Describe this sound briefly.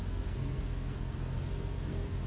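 Outboard motor on an inflatable boat running steadily under way, a continuous low hum with water rushing along the hull.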